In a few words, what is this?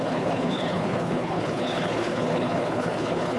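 traffic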